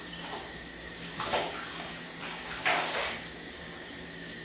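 Water sloshing in a plastic basin as a wet cat is rubbed down by hand, with two short splashes, the louder about three seconds in, over a steady hiss.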